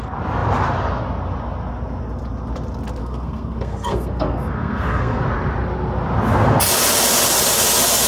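Kenworth truck's diesel engine rumbling steadily at low speed while the rig is backed up slightly, with a few light clicks. About seven seconds in, a loud hiss of air venting from the air brakes starts and runs for about three seconds.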